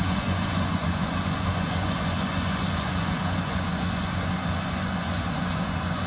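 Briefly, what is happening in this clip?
Yanmar rice combine harvester running steadily as it harvests, a constant low engine hum that slowly fades as the machine moves away.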